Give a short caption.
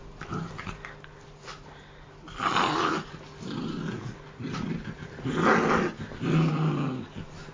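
Small terrier-cross dog growling in repeated rumbles over its chew toy, a guarding growl at being bothered.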